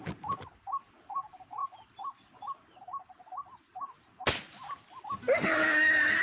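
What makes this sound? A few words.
dove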